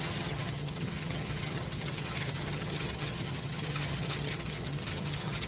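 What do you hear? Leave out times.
Rain falling steadily on a car's windshield, heard from inside the car as an even patter of many small drop taps over a low steady rumble.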